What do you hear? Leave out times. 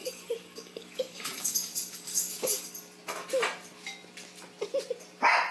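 Small dog barking: a series of short yaps spread through.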